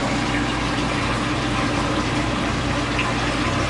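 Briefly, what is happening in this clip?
Saltwater reef aquarium's water circulation running: a steady rush of moving water with a low pump hum underneath.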